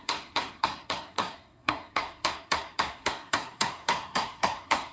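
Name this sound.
hammer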